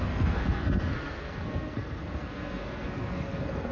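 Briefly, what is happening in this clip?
New Flyer XN60 articulated natural-gas bus pulling away.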